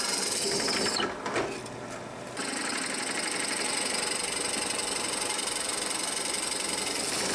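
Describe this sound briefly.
Benchtop drill press running under load, its bit boring tuner-post holes through a wooden guitar headstock. The holes were pilot-drilled from the back so the wood does not chip out.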